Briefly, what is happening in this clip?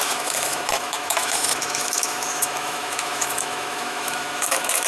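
Light, scattered clicks, taps and clatter of carbon-fibre frame plates and small screws being handled and fitted together on a silicone work mat.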